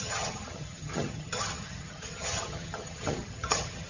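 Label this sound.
stirring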